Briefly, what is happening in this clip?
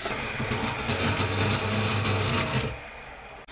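Twist drill turning in a small milling machine's spindle and cutting into a cast aluminium engine cylinder, a steady whine with the noise of the cut.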